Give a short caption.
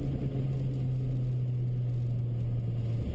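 Toyota Corolla AE93's 20-valve 4A-GE four-cylinder engine heard from inside the cabin, running hard at sustained revs around a circuit. Its note drops and climbs back up a few times as the car is driven through corners.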